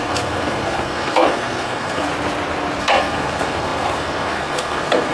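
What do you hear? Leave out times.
A knife stabbing repeatedly through a fully charged lithium polymer pouch cell into a wooden workbench: sharp, irregular knocks.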